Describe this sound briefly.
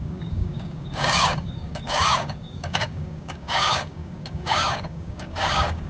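Round file rasping across the cutters of a chainsaw chain as it is sharpened by hand.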